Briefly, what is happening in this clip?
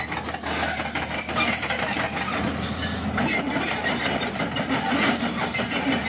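Tata Hitachi 200 Super crawler excavator running, its diesel engine giving a steady rumble under a constant high-pitched whine.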